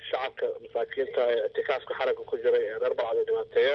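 Speech only: one voice talking without a break.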